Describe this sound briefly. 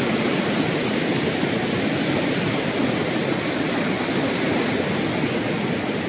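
Steady wash of surf breaking on a sandy beach, a constant hiss of waves.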